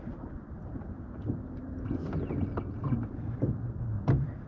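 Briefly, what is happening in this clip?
Steady wind and water noise on an open fishing boat, with a faint intermittent low hum and scattered small clicks and knocks of gear being handled.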